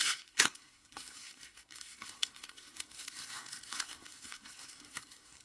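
Padded kraft bubble mailer crinkling and rustling as it is handled and opened, with a sharp snap a little under half a second in and further paper crinkles around three and a half seconds in.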